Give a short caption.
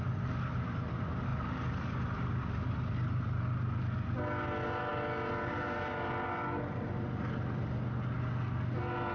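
Diesel freight locomotive's air horn blowing the grade-crossing signal: two long blasts, a short one and a long one, each a chord of several tones, over the locomotive's steady engine rumble. The engine and the rolling cars run on after the horn stops.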